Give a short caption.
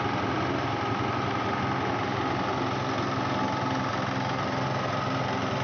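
KM CH60J grass-and-straw chopper running under load, steady and loud throughout. It has an engine-driven drone with a whine and is milling rice husks into fine bran powder.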